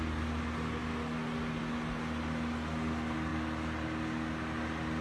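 Steady mechanical hum with a few constant low tones over a soft even hiss, no change throughout.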